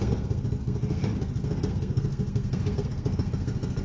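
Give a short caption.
A 250cc V-twin motorcycle engine mounted in a lawn tractor, running steadily at idle through its new exhaust stack.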